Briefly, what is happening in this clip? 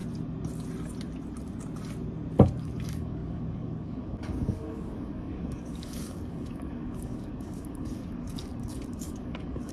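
A spatula stirring shredded cabbage and carrot with mayonnaise in a stainless steel bowl. The mixing makes wet squishing and scraping, with a few sharp knocks of the spatula against the bowl, over a steady low hum.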